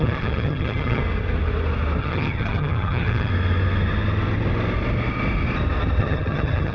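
Triumph Tiger 900 Rally Pro's three-cylinder engine running at a steady road speed, under a steady rush of wind and tyre noise on a wet road.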